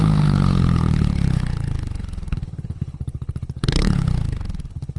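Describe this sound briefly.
Piaggio Vespa GTV 300's single-cylinder engine breathing through a Zard slip-on racing exhaust, idling and being revved.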